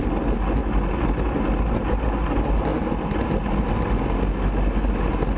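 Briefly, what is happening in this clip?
Dirt-track sport modified race car engine running on the track, heard from a camera mounted inside the car as a loud, steady drone whose pitch wavers slightly, with other race cars' engines close by.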